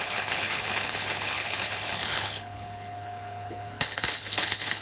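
MIG welder arc crackling and sizzling as steel pipe is welded. The arc stops about two and a half seconds in and strikes up again about four seconds in.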